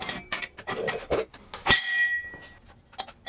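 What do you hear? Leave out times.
Steel square tubing knocked with a hammer and handled on a steel welding table: a string of short metallic clanks and taps, with quiet gaps between them, some ringing briefly.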